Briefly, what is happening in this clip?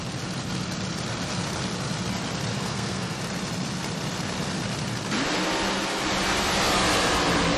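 Nitro-burning front-engine fuel dragsters running loudly at the starting line.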